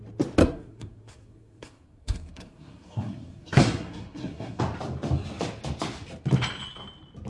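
A string of dull thunks and knocks as a large cardboard delivery box is carried and bumped about, with a door shutting about half a second in. The loudest knock comes a little before the middle.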